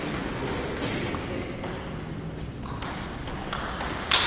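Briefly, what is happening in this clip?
Table tennis rally: the celluloid ball clicking repeatedly off paddles and the table.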